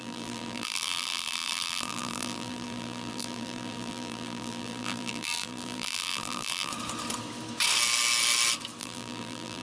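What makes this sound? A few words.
metal lathe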